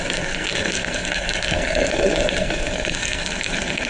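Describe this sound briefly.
Underwater ambience recorded by a camera in its waterproof housing: a steady hiss with dense, fast crackling clicks throughout.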